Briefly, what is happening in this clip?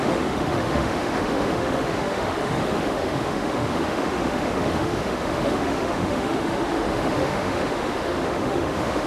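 Water rushing steadily into a canal lock chamber through the open paddles of the top gates as the lock fills, churning white water close by.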